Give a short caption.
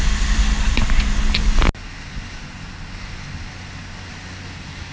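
Motorboat engine running with a steady hum and wind rumbling on the microphone, with two sharp clicks.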